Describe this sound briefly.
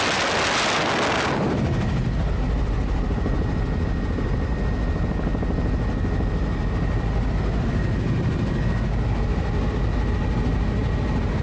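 Loud, steady helicopter cabin noise, the engine and rotor heard from inside the cabin in flight.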